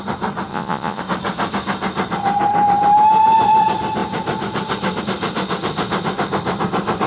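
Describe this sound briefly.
Steam locomotive working towards the listener, its exhaust beating in a steady rhythm that grows louder as it nears.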